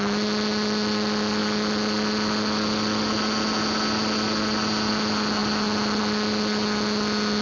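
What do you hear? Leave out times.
Steady droning hum over a hiss on an FPV model airplane's onboard audio while it glides at zero throttle.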